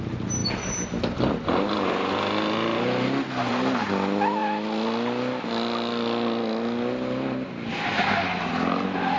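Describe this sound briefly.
Pre-war vintage sports car engine revving hard, the revs climbing and dropping over and over as the car accelerates, slows and turns between cones in a timed driving test.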